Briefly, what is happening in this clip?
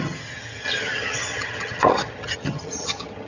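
CNC router spindle running at speed with a steady high whine as its bit cuts through 9 mm plywood.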